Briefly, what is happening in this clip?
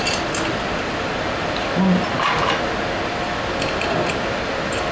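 Small metal parts clinking and tapping: screws, a metal bracket and the inverter's finned metal case being handled and fitted back together. The clicks come in scattered clusters, with quiet stretches between them.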